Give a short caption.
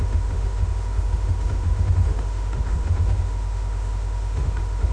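Computer keyboard being typed on in irregular runs of keystrokes, over a loud steady low hum and a steady high tone.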